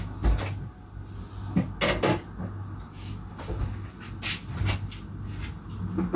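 A handful of short knocks and clicks from kitchen containers and utensils being handled and set down, the loudest about two seconds in.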